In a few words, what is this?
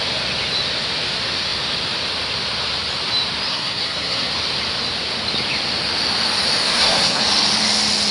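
ambient noise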